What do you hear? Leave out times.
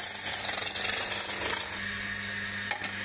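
Wood lathe running with a steady motor hum while a chisel cuts along a spinning ash walking-stick blank, a rushing shaving noise that comes in long passes with brief breaks.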